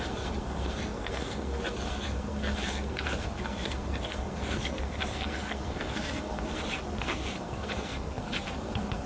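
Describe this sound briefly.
Cocoa powder being sifted through a small fine-mesh metal sieve: a faint, dry, scratchy rustle of quick ticks.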